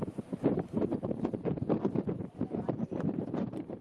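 Wind buffeting the microphone over the rush and splash of Strokkur geyser's water falling back and surging in its pool just after an eruption.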